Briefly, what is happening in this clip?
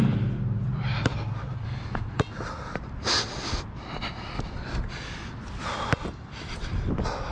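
A basketball bouncing and thudding on an outdoor hard court, in a long run of sharp knocks, with footsteps.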